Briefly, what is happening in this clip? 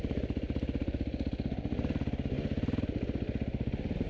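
Dirt bike engine running as it is ridden off-road, revs rising and falling with the throttle.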